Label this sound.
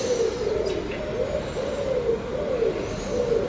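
pigeon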